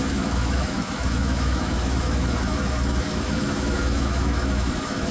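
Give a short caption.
Pressure washer running, its engine giving a steady low drone, with the hiss of the high-pressure water jet spraying onto a rug.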